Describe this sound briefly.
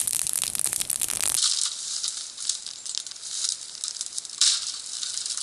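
Dry dead spruce branches cracking and snapping as they are broken off the trees for firewood, in irregular bursts of sharp snaps.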